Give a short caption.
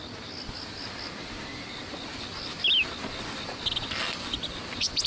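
Insects chirping in a high, steady pulsing rhythm.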